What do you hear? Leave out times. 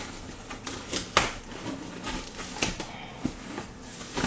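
Hands handling the foam-sheet wrap and cardboard packing around a subwoofer in its box: irregular sharp crinkles, rustles and taps.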